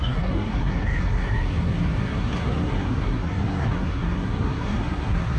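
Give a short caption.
Street traffic: a steady low rumble of road vehicles.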